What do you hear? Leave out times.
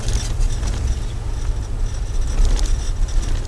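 A 351 Windsor V8 exhaust running through a Flowmaster Delta Flow 50 series single-inlet, dual-outlet muffler, heard as a deep drone inside the van's cabin. The drone swells and eases a few times, with scattered clicks and rattles from the interior.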